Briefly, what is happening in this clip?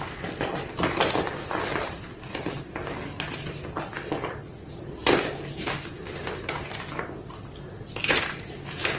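Hands crushing and crumbling reformed gym chalk blocks filled with black paste, giving dry, dusty crunches and crackles at irregular moments.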